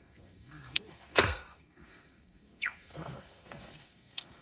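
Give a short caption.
Footsteps and brushing through long dry grass and scrub: a few scattered short snaps and swishes over a quiet background.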